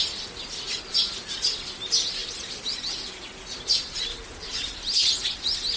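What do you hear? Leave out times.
Small birds chirping and singing in quick high notes.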